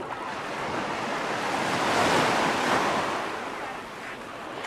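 Mediterranean sea wave breaking and washing up the sand of a beach, swelling to a peak about halfway through and then drawing back.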